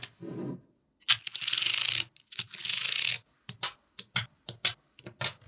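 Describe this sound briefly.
Small neodymium magnetic balls clicking and snapping together in quick, irregular taps as they are placed one by one.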